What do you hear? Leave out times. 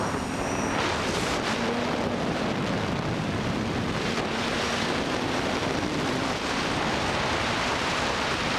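Quadcopter's brushless motors and 9x5 propellers whining in flight, heard through the onboard camera's microphone over a steady rush of wind.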